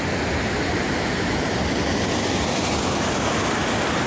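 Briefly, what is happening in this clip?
Partly frozen waterfall: a steady rush of falling water whose tone shifts slowly up and down.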